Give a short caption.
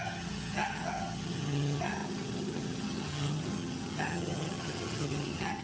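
BMW E46 3 Series coupé with a straight-through exhaust running at idle.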